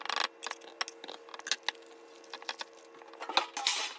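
Clicks and clinks of a knife against a glass bowl as a raw beef heart is cut open, then plastic wrapping crinkling in a short noisy stretch near the end.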